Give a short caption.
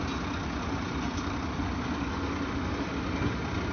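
Steady drone of construction-site machinery running, with a handful of sharp metallic clanks from steel rebar being handled at a rebar bending machine.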